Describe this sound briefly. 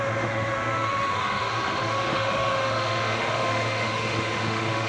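Suzuki two-stroke pickup engines running flat out in a race, a steady droning note that drifts slightly in pitch.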